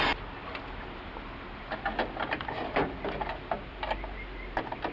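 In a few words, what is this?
cordless drill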